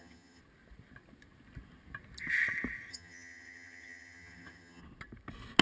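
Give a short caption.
Scuba diver breathing through a regulator underwater.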